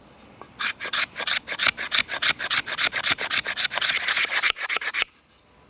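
Knife blade scraping fine shavings off a wooden stick held upright against a log, a fast run of rasping strokes at about four or five a second that stops about a second before the end.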